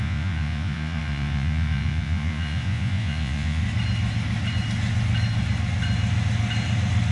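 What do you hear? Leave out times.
Norfolk Southern diesel freight locomotive approaching, its engine rumbling steadily and low.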